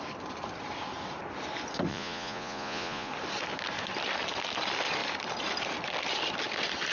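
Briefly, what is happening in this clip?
Steady, distant city traffic hum, with occasional sharp clicks and rustles of camping gear being handled and packed.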